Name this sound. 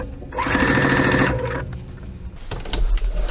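sewing machine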